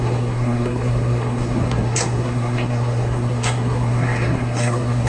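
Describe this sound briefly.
Close-miked mouth chewing.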